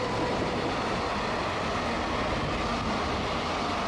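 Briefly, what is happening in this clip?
JR Freight EF210 electric locomotive hauling a long container freight train past.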